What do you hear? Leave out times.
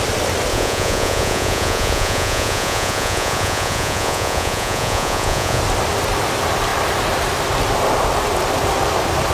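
Heavy rain pouring in strong, gusting wind: a loud, steady hiss of rain over an uneven low rumble from the wind.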